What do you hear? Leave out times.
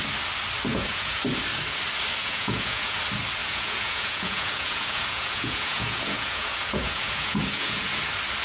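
Button mushrooms sizzling in a frying pan, with a steady hiss, while a wooden spatula stirs them, knocking and scraping against the pan at irregular moments.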